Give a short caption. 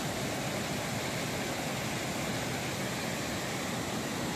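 Waterfall: water pouring and cascading over rock ledges, a steady, unbroken rush.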